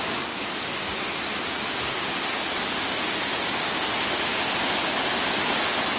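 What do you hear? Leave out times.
Fossá waterfall, the rush of water falling down the cliff and tumbling over boulders.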